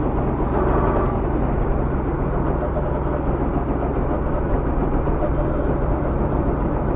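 Two-seater Sodi go-kart's engine running steadily as the kart drives through the corners.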